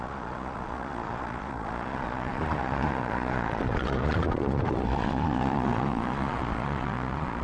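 Low rumble of an approaching electric commuter train, mixed with wind noise on the microphone. The rumble swells to a louder, crackling peak about three and a half to four and a half seconds in, then eases.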